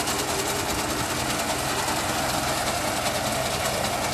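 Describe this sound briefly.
Tractor engine running with a tractor-mounted reaper's reciprocating cutter bar working, a fast, even clatter over a steady engine hum.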